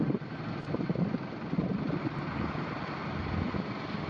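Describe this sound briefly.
Wind buffeting the microphone, a loud rushing noise that rises and falls.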